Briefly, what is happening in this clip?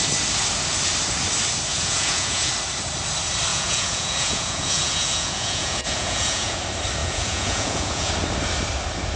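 Jet engines of a Tampa Cargo Boeing 767 freighter spooling up for takeoff.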